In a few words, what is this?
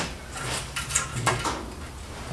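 handling noise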